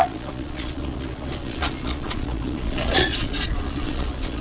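Low steady rumble of a lit gas stove burner under a steel pan of mustard seeds, with a few faint ticks and one brief sharper sound about three seconds in.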